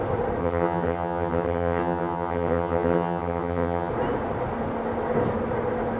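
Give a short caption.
Running sound inside the motor car of a JR East E131-600 series electric train travelling at a steady speed. A steady rolling noise carries an even hum, with occasional clicks of the wheels passing over rail joints.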